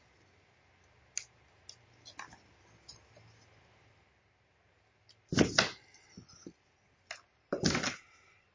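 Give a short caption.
Cat moving about inside a cardboard box: scattered sharp knocks, taps and scratches on the cardboard, irregular.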